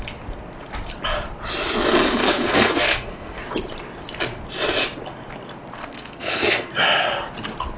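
A person slurping saucy stir-fried instant noodles off chopsticks and chewing: a long slurp about one and a half seconds in, then shorter slurps near the middle and toward the end, with wet chewing between.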